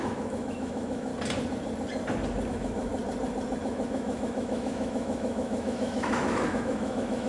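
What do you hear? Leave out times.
Pneumatic nail gun firing into wooden boards.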